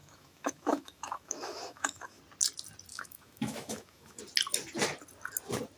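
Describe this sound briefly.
Close-miked chewing of a mouthful of food: irregular wet smacks and clicks of the lips and mouth.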